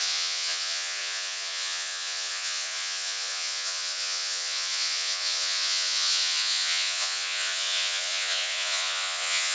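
Hornby Blue Rapier model train running round its track: a steady whirring hiss from its small electric motor and plastic wheels, with a few faint clicks. The motor is not yet run in, which the owner takes as the reason for its rumbling.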